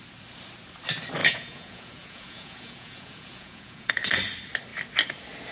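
Small steel parts of a Monarch 10EE lathe's cross-slide hand wheel assembly clinking together as they are fitted by hand: two light clicks about one and a half seconds in, then a louder cluster of clinks a little before four and a half seconds in, the loudest with a brief metallic ring.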